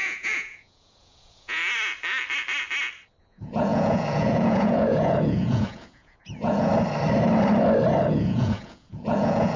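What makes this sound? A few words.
whistling duck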